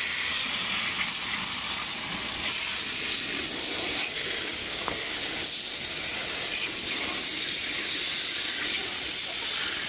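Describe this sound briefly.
A jet of water from a hose nozzle spraying steadily onto an iced-up freezer evaporator coil, washing over the metal fins to melt off the built-up ice.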